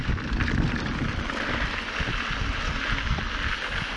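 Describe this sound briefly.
Mountain bike riding dirt singletrack: knobby tyres rolling over dirt and gravel.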